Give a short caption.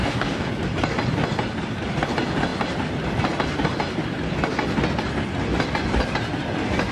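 Freight train of loaded flatcars rolling past: a steady rumble and clatter of steel wheels over the rails.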